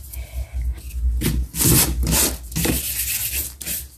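A run of quick rubbing strokes of filing dust being brushed and wiped off an acrylic nail and the work mat, starting about one and a half seconds in.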